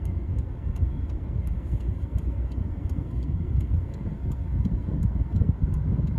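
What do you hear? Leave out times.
Low rumble of Boeing 727 jet engines.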